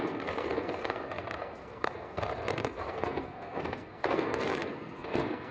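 Building implosion: a rapid, crackling series of sharp bangs from demolition charges firing through a concrete high-rise tower as it collapses.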